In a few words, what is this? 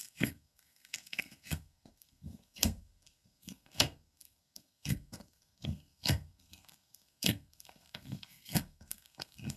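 slime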